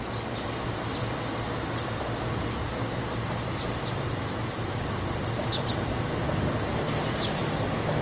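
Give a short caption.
Heisei Chikuho Railway 400-series diesel railcar approaching and passing close by, its engine and wheels on the rails growing louder.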